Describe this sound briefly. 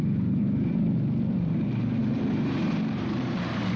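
The four Wright R-3350 eighteen-cylinder radial engines of a Boeing B-29 Superfortress running together in a loud, steady, deep drone.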